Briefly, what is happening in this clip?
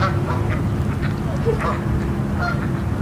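Ducks calling, with many short, scattered quacks and calls.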